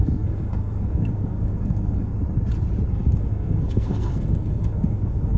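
Steady low rumble of a car idling, heard from inside the cabin, with a few faint clicks from eating.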